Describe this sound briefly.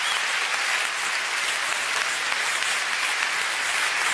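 Large theatre audience applauding steadily in response to a comedian's punchline.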